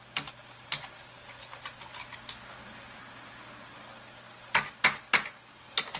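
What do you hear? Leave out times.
Computer keyboard typing: scattered key clicks, some in quick runs of three or four, over a faint steady low hum.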